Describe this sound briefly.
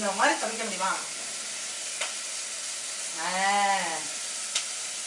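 Raw mutton pieces being handled from a bowl into a steel pressure cooker over a steady hiss, with a few sharp clicks.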